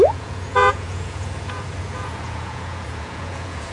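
Low, steady rumble of a car cabin in slow traffic, with a short car-horn honk about a second in and two fainter brief horn-like tones a little later.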